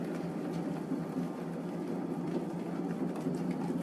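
Electric dough mixer running steadily with a low hum as it kneads bread dough with margarine worked in, mixing until the dough turns smooth and elastic.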